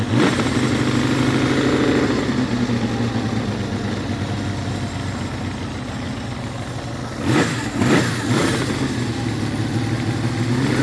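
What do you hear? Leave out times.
1978 Benelli 750 Sei's air-cooled inline six-cylinder engine, breathing through its six-pipe exhaust, catching and settling into a steady idle. Later it is revved with a series of quick throttle blips that rise and fall sharply.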